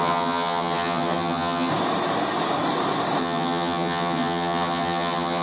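Jetboil stove's gas burner running, a steady even hiss as it heats water in its cup.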